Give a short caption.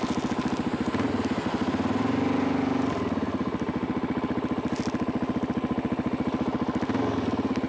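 Suzuki DRZ400SM's single-cylinder four-stroke engine running hard under the rider.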